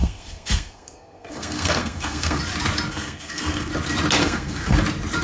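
A window blind being lowered: a couple of light clicks, then about four seconds of continuous mechanical rattling with a faint steady hum as it runs down.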